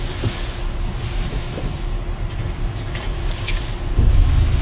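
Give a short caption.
Inside an SUV's cabin while it reverses: a steady low engine and road rumble, with scattered short knocks and clicks.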